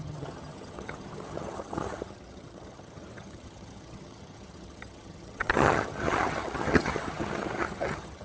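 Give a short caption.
Intermittent rustling and handling noises from an angler's clothing and ice-fishing tackle as a fish is unhooked and the short ice rod is set back over the hole.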